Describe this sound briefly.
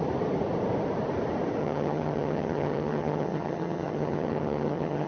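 Sea surf on a sandy beach: swell waves breaking offshore and washing up the sand in a steady, deep rush.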